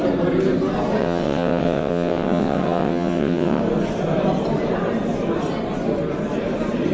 Quartier du Biéreau, Ottignies-Louvain-la-Neuve, Belgique - Univeristy restaurant place des Wallons
The noisy ambience of an university restaurant. Students can find here cheap but good foods.